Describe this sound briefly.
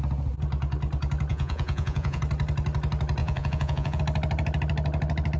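Motorcycle engine running steadily under way on a rough gravel track, recorded from the rider's seat, with a couple of brief dips in the engine note.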